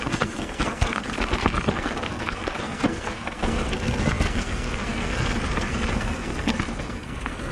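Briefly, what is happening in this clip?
Wind rushing over the bike-mounted camera's microphone during a fast mountain-bike descent, with the tyres crunching over rocky dirt and the bike rattling and knocking over the bumps.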